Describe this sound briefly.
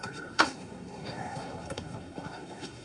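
Fingers wiping a plate and eating by hand: scattered small ticks and clicks.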